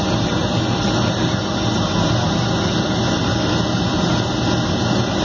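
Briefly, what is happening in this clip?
Boeing 757 jet engines running at low taxi power, heard from inside the passenger cabin as a steady low hum under an even hiss.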